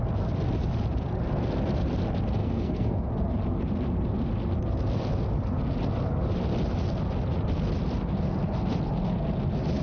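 Boeing 737-200's Pratt & Whitney JT8D turbofans at takeoff power, a loud steady rumble during the takeoff roll and lift-off, with a hiss growing higher up near the end.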